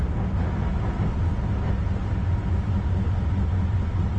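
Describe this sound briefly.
Kinki Sharyo electric light rail car of the DART Orange Line running, heard from inside as a steady, even rumble of wheels on rail and running gear, with a faint steady whine.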